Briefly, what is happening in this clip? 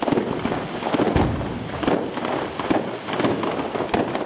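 A fireworks display.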